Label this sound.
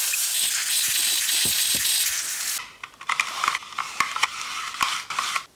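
air blow gun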